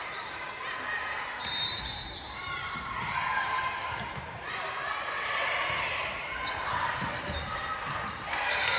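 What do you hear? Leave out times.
Volleyball rally in a large gym: the ball being served and hit, sneakers squeaking on the hardwood court, and players and spectators shouting and cheering, with the sound echoing in the hall.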